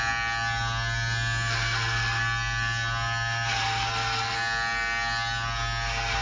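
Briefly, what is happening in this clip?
Electric hair clippers running steadily while shaving a head down to a buzz cut, one even drone whose level wavers slightly now and then.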